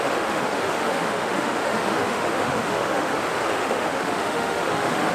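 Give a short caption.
Whitewater rushing and churning over rocks in a steady roar of water noise.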